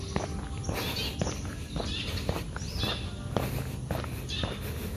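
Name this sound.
footsteps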